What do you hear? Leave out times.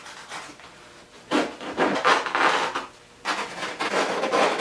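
A knife cutting through raw canvas along a wooden stretcher frame.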